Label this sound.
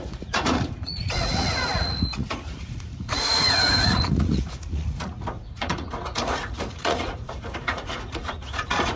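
cordless drill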